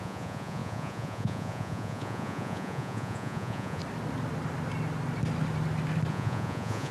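Soccer ball being struck, three separate thuds: one about one and a half seconds in, then two close together near the end, the first of those the loudest.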